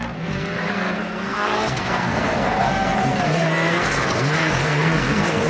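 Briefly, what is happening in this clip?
Rally cars driven flat out one after another, their engines revving up through each gear and dropping at every shift and lift.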